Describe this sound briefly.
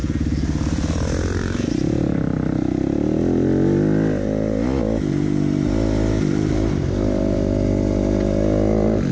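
Dirt bike engine heard from on the bike, revving up and dropping back again and again as the rider accelerates and shifts.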